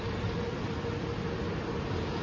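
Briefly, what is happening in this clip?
Children's fairground car ride running: small cars rolling around a raised circular track with a steady rumble and a steady hum.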